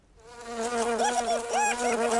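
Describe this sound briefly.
A housefly's buzzing, wavering in pitch and cutting out briefly a couple of times.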